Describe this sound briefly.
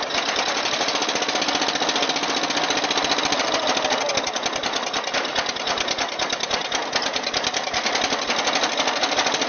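12.5 hp Craftsman engine on a Murray riding mower running steadily while the mower is driven, its exhaust a fast, even chatter of firing pulses.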